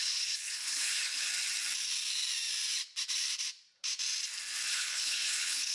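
The battery motor and gearbox of a 1961 Alps TV Spaceman tin robot run with a steady harsh rasp from its built-in screecher, a cardboard wiper rubbing against a gear. The sound cuts out a little past halfway and starts again about a second later, as the hand-held motor contact is broken and remade.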